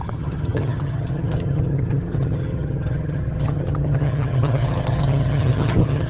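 Side-by-side UTV engine running as the vehicle drives away up a rough dirt slope, its drone growing stronger about a second in. Footsteps on dry dirt and brush tick over it.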